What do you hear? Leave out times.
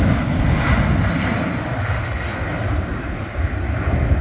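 Boeing 767-200 freighter's two turbofan engines at takeoff power.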